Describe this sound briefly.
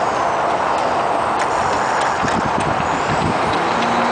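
Morgan mare's hooves trotting on asphalt, the clip-clop growing louder as she and her two-wheeled cart draw near.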